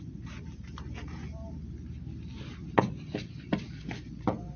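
Steady low hum of a department store's room tone. About three seconds in comes a quick run of five sharp clicks, then the sound cuts out briefly near the end.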